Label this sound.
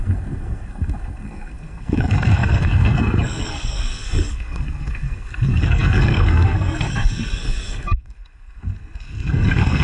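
underwater water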